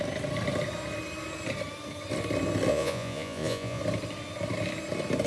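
Black & Decker electric hand mixer motor running steadily, its beaters whipping softened butter in a glass bowl, with a few sharp clicks.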